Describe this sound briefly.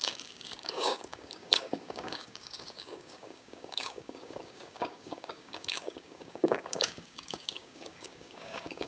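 Close-up crunching and chewing of a KFC fried chicken breast dressed with hot sauce: crisp crackles of the breaded skin under the teeth, with wet chewing between the bites.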